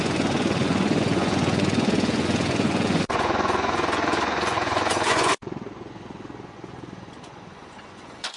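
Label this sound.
helicopter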